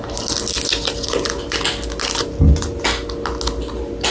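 Wrapper of a small chewy candy stick being torn open and crinkled by hand: faint, irregular crackles, busiest about half a second to a second in.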